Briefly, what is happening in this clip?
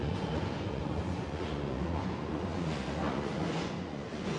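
London Underground tube train pulling out of the station: the traction motors give a whine that rises in pitch as it accelerates, and the sound grows louder with a run of clicks from the wheels over the rail.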